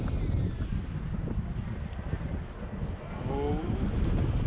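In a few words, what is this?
wind noise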